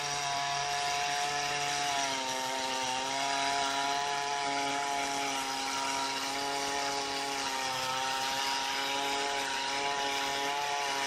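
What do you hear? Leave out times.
DevonPro 22" 58cc two-stroke chainsaw running at full throttle while cutting down into a tree stump.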